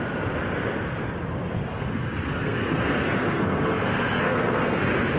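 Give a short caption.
RAF F-35B Lightning's Pratt & Whitney F135 jet engine and shaft-driven lift fan in hovering (STOVL) mode, very noisy.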